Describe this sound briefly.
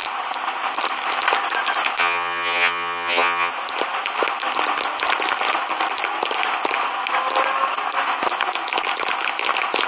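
Computer keyboard typing: faint, quick, irregular key clicks in runs with short pauses.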